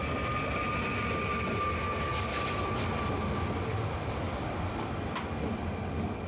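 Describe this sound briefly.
Regional electric multiple-unit passenger train pulling in along the platform. Its running noise builds as it comes close, with a steady high whine at the loudest part and a few sharp clicks of the wheels over rail joints as it slows.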